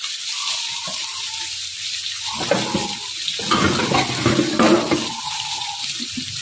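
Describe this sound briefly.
Tomato, red chilli and whole spices sizzling in oil in a wok over a gas flame.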